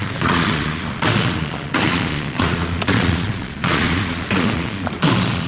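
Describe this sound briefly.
Two basketballs dribbled on a hardwood gym floor.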